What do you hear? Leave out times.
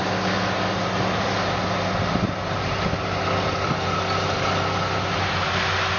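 Schlüter tractor's diesel engine running steadily under load while it pulls a tillage implement through stubble. The note holds throughout.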